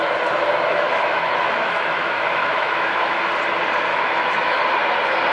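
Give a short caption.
Airliner engine noise heard from inside the cabin, a steady whine and rush that grows gradually louder, with voices in the background.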